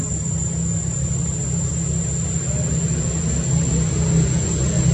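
A steady, high-pitched insect drone, cricket- or cicada-like, over a low steady hum that grows a little louder near the end.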